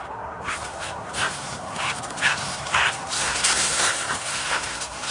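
Blue Staffordshire bull terrier giving several short barks in play, wanting a stick, while dry fallen leaves crackle under its feet.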